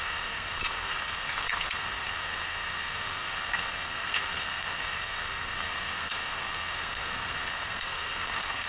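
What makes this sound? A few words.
handling noise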